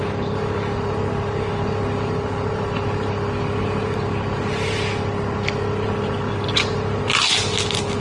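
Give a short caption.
Close-up eating sounds: chewing.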